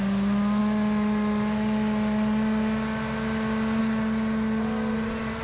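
Tractor running a rear-mounted sulfur duster, its engine and blower fan making a steady droning hum that climbs slowly in pitch, with wind buffeting the microphone.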